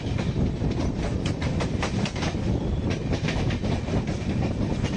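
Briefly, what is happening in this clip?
Passenger train running along the track, heard from an open coach door or window: a steady rumble of wheels and rushing air, with clacking over rail joints.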